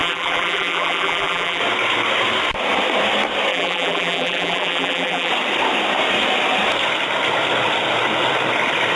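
Shower running: a steady spray of water from the shower head.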